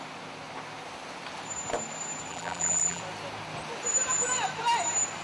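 Street traffic with a steady engine hum from a car close by, and brief voices about three and a half to four and a half seconds in.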